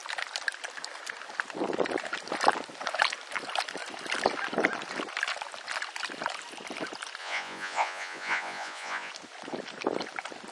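Irregular crackling and light lapping from a drifting pan of melting, broken-up river ice and the water around it: many small sharp ticks and clicks with no steady tone.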